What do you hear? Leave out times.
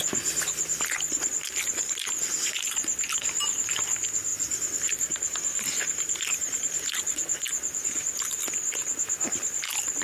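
A person eating rice and mutton curry by hand, close to the microphone.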